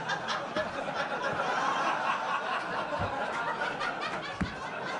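Live audience laughing at a punchline, a dense, steady crowd laugh.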